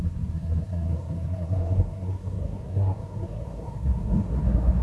Soundscapes > Indoors
ANVSN0006 AMBIANCE. TRAIN IN THE DISTANCE.
Noche. Interior: departamento en la ciudad. Tren en la distancia. Bocina de tren en la distancia. Algún auto pasa. Tranquilo. Grabado con un Moto g32 Producido en Tucumán, Argentina, en 2025 Night. Interior: apartment in the city. Train in the distance. Train horn in the distance. A car passes by. Quiet. Recorded on a Moto g32